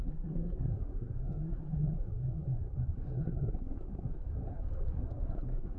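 Rally car engine at speed, heard from on board with heavy road and wind rush. The engine note lifts briefly about two seconds in, then drops steadily as the car slows for a tight bend.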